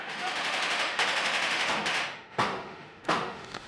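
Airsoft guns firing full-auto: a long rapid burst of about two seconds, then three separate sharp bangs about two-thirds of a second apart.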